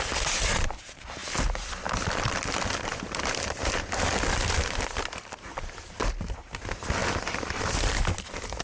Handling and opening a large brown paper padded envelope from Amazon. Ripping the package open after handling it. Pulling out the items inside. Rustling items around. Setting items down on a desk. Crumpling the envelope.
Recorded in my studio on a Neumann TLM 103 microphone.
amazon, craft-paper, envelope, foley, handle, mailer, opening-package, packaging, paper, perforation, rip, rustle, shake, shipment, shipping-material, squish, tap, tape